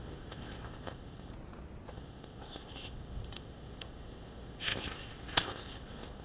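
Pages of a paper photobook being handled and turned: faint paper rustles and small clicks, with the loudest snap about five and a half seconds in.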